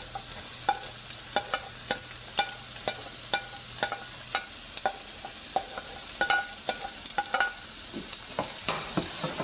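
Hot oil sizzling in a frying pan as chopped ginger and carrot go in, with many sharp clicks, about two a second, as a wooden spatula scrapes and taps against the plate and pan. Near the end the vegetables are stirred in the oil.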